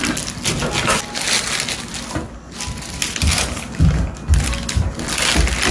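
Irregular crinkling and rustling as something is handled, with a few dull low knocks about midway.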